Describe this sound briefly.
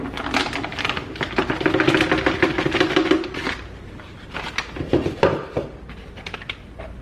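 A bag of flour crinkling and rustling as it is opened.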